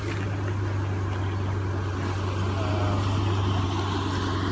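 Steady low engine hum, like an idling vehicle, with one faint short call or squeak about three seconds in.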